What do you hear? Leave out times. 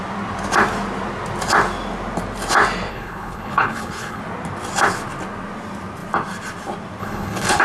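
Kitchen knife slicing carrots thinly on a wooden cutting board.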